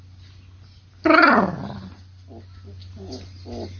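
A three-week-old Redbone Coonhound puppy gives one loud bark that falls in pitch, about a second in, followed by a few short, soft grunts and whimpers from the litter. A steady low hum runs underneath.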